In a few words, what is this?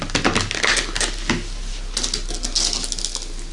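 candy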